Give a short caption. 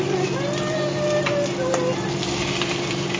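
Onions and jackfruit chunks frying in oil in a nonstick pan with a steady sizzle. They are stirred with a plastic spatula, which gives a few sharp knocks and scrapes against the pan.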